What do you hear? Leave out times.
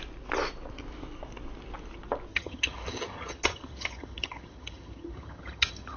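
Close-up eating sounds of a soft braised pig's trotter: wet biting and chewing, with sticky smacks of the meat being pulled apart by hand. These come at uneven intervals, with a few louder ones now and then.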